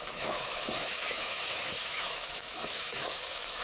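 Ground spice paste frying with onions in hot oil in a steel kadai. The sizzle swells from about a second in, while a metal spatula stirs and scrapes against the pan.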